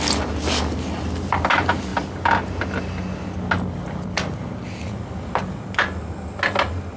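Small items clicking and tapping as they are picked up and set down at a glass display case: about a dozen light, irregular clicks and knocks, the sharpest a little under one and a half seconds in, over a steady low hum.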